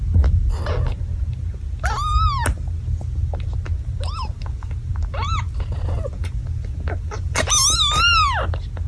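Newborn kitten crying: a series of high-pitched, arching mews, the longest and loudest near the end. A brief bump sounds just after the start.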